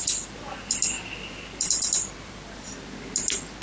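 Computer mouse button clicks: a few short pairs of clicks and a quick run of four, with one sharper click near the end.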